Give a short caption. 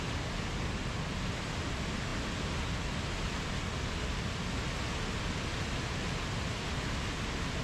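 Mountain river flowing over low rapids: a steady, unbroken rush of water, heaviest in the low end.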